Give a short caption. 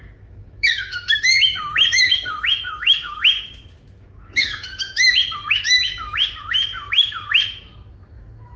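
A cockatiel singing.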